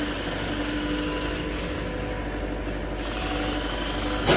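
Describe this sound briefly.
Construction-site ambience: a steady low mechanical hum with about half a dozen sharp knocks scattered through it, and high chirping that fades in and out.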